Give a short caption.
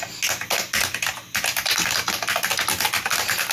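Fast, continuous typing on a NeXT non-ADB keyboard with lubed Alps SKCM Black linear switches and Alps keycaps. The keystrokes make a dense clatter, broken by a few short pauses.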